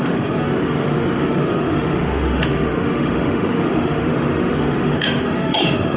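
Thick onion chutney cooking in a nonstick pan on an induction cooktop: a steady low hiss and hum, with a few light utensil clicks against the pan, two of them close together about five seconds in.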